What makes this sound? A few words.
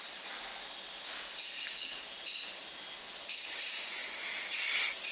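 robot motor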